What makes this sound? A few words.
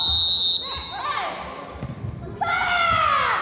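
ball bounce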